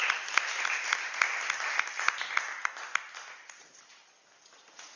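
A small audience applauding, individual claps distinct, the clapping thinning out and dying away about three to four seconds in.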